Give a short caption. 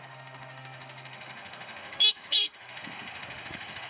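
2009 Suzuki GZ250's single-cylinder four-stroke engine starting and running at idle, with a few brief louder moments.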